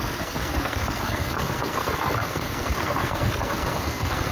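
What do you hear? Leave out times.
Steady wind rush on the microphone and road noise from a Bajaj Pulsar 150 motorcycle cruising at about 60–75 km/h, with its single-cylinder engine running underneath.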